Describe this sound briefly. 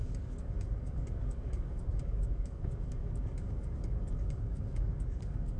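Car driving along with a steady low road and engine rumble, and a faint fast ticking repeating evenly through most of it.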